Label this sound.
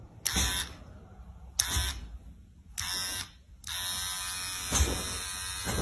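hair clipper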